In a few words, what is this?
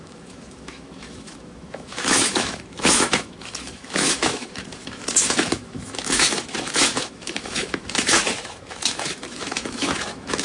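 slime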